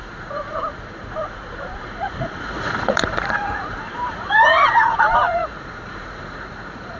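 Rushing whitewater and spray splashing over a raft's inflatable tube, with one sharp splash or knock a little past three seconds in. Around four and a half to five and a half seconds in, several voices call out briefly.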